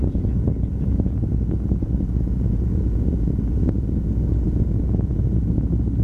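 Delta IV Heavy rocket's three RS-68A engines heard from the ground as a steady deep rumble with scattered crackles.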